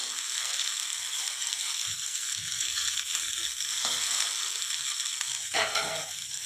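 Chopped okra sizzling in hot oil in a kadhai while a metal spatula stirs it, scraping against the pan, with a louder scrape about five and a half seconds in.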